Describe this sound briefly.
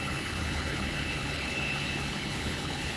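Steady running noise of a turret slitter-rewinder and its ancillary machinery: a low hum under an even mechanical hiss, with a thin, steady high whine.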